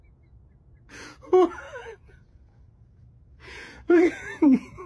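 A man's voice: twice, a sharp breathy gasp runs into a short excited, wordless exclamation with a gliding pitch, about a second in and again near the end.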